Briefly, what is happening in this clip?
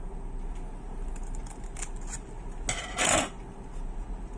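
Scissors cutting a corner off a square of sticky-note paper: a scatter of light snips from the blades.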